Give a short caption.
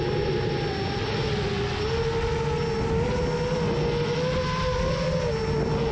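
FPV quadcopter's motors and propellers whining at a steady pitch, wavering slightly with throttle.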